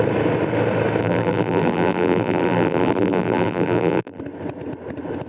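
Motorcycle engine running steadily at highway cruising speed, with wind rushing over the body-mounted microphone. About two-thirds of the way in the sound cuts abruptly to a quieter ride, where gusts of wind buffet the microphone.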